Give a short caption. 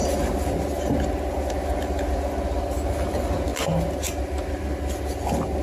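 Screwdriver clicking and scraping against the plastic bulb holder of a metal touch-lamp base, in scattered sharp clicks.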